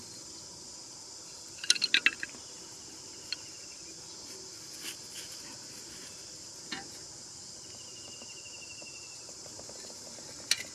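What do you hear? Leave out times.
Steady high buzzing of insects, with scattered sharp clicks and knocks from hands handling a plastic bottle, wooden sticks and string.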